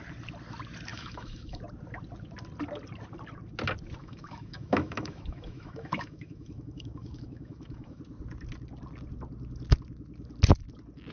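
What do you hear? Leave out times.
Small fishing boat afloat: water sloshing against the hull over a steady low hum.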